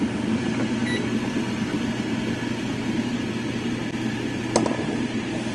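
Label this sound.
induction cooktop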